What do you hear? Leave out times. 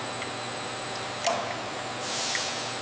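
Steady machinery hum with a thin high whine over it, broken by a few sharp clicks.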